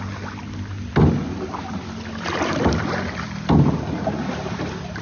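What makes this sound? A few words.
kayak paddle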